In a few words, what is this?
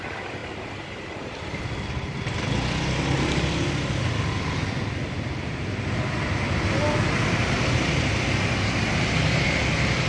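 motorbike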